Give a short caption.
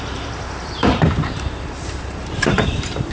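Sharp knocks and clanks of a small trimaran's mast and rigging hardware being handled.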